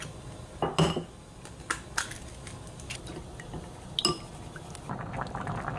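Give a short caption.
Spicy broth simmering in a frying pan while wooden chopsticks stir noodles and beat egg, with a few sharp chopstick knocks against the cookware.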